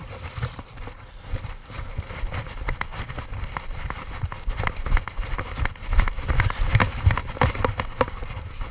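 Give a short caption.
Footsteps crunching and rustling through dry grass as someone walks with a body-worn camera, over a low handling rumble.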